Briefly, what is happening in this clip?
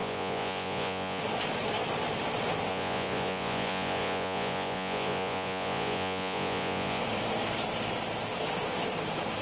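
Farmall M and International 826 tractors running steadily while the forage box unloads chopped soybean straw into an International 56 silo blower, with a steady pulsing engine note under the machinery.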